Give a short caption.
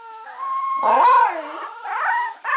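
Several 3½-week-old Cardigan Welsh Corgi puppies howling together, their high, wavering voices overlapping.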